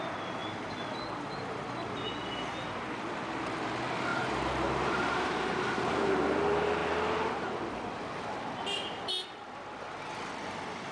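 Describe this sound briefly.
Busy street traffic of motorcycles and cars passing, a steady engine and tyre noise with short horn toots now and then.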